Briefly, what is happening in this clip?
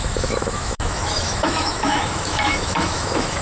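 Steady high-pitched drone of crickets or other insects, with scattered sharp clicks and taps of a wooden spatula working in a frying pan.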